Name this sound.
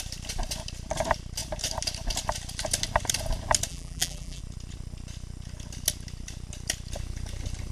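paintball marker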